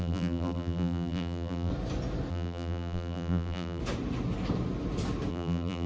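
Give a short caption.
Sydney suburban electric train.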